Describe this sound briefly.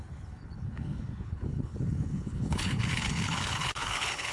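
Twin electric ducted fans of a radio-controlled model cargo jet heard over a low rumble of wind on the microphone.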